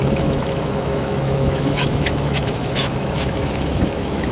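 Boat's outboard motor running steadily at low speed in reverse as the boat backs down on a hooked fish. About two to three and a half seconds in there are a handful of short hissing bursts.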